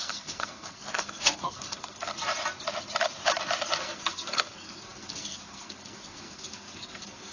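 Gummy bears shaken out of a plastic bottle onto a stainless-steel tray: a run of light taps and short squeaks for about five seconds. After that only a steady low machine hum remains.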